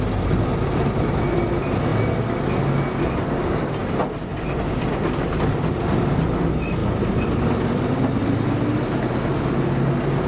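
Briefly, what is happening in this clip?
Inside the cab of a GAZ-53A truck on the move: its V8 petrol engine running steadily under the noise of the cab and road.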